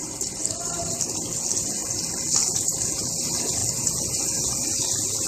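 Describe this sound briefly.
Banana-and-potato kofta balls deep-frying in hot oil.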